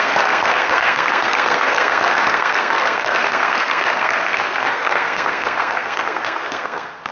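Audience applauding, dense clapping from many hands that dies away near the end.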